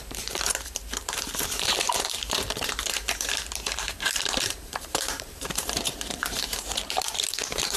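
Clear protective plastic film being peeled off a new Echo Dot smart speaker, crackling and crinkling irregularly as it comes away.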